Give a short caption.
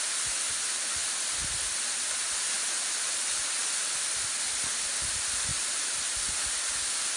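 Waterfall spilling in thin streams down a rock face into a shallow pool, a steady rush of falling and splashing water, with gusts of wind buffeting the microphone.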